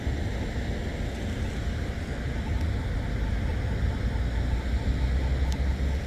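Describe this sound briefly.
Road traffic on a city street.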